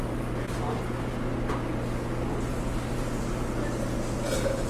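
Steady commercial-kitchen background noise with a constant low hum, and a few light clicks of utensils or dishes.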